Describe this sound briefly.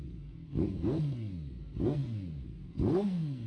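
Kawasaki Z900's inline-four engine idling steadily through an SC Project slip-on exhaust.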